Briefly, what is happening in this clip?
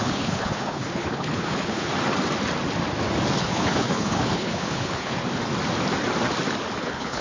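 Sea waves washing and breaking over shoreline rocks.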